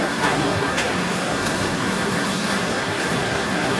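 Steady background hiss with a faint constant hum and a few faint small clicks. No one is speaking and no single event stands out.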